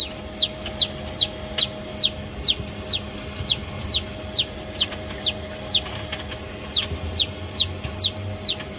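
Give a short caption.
Chick peeping.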